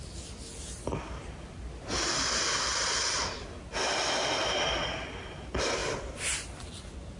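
A person's faint breathing on waking: two long, soft breaths of about a second each, the second starting about four seconds in, then a couple of shorter ones.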